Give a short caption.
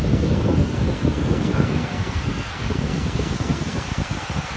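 Wind buffeting the phone's microphone in gusts.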